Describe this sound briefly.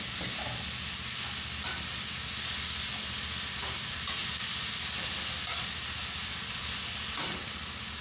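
Chicken in spice paste sizzling in a pan on a gas stove, with a steady hiss.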